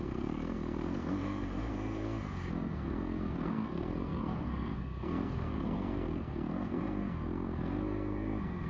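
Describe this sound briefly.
Dirt bike engine running hard on a trail ride, its revs rising and falling continuously as the rider works the throttle.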